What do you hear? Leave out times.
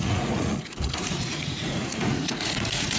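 Blue masking tape being peeled off a van roof and crumpled by hand. A run of quick crackling ticks comes first.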